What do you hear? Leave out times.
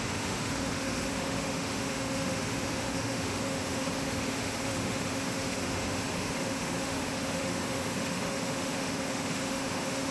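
Steady roar of a glass shop's gas-fired furnace and blowers.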